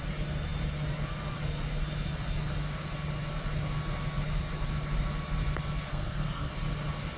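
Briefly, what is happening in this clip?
Home-built 3D printer at work on a fine-layer print, its stepper motors and cooling fan humming steadily.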